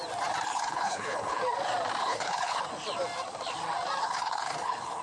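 A large flock of sandhill cranes calling together: many rolling, rattling calls overlap in a continuous chorus that swells and eases every second or so.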